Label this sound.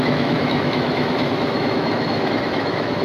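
diesel locomotive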